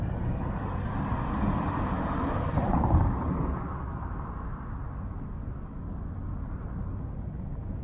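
A car passing by, its noise swelling to a peak about three seconds in and then fading, over steady street ambience.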